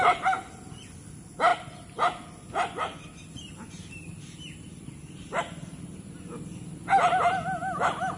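A dog barking in short yaps several times, with a run of wavering, yelping cries about seven seconds in.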